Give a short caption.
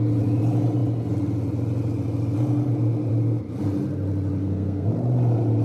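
Twin Mercury Racing 1350 V8 engines of a 2,700 hp powerboat running at low speed, a loud, deep, steady engine note.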